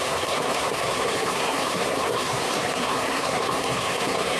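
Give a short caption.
Mountain stream flowing steadily over rocks, an even rush of water.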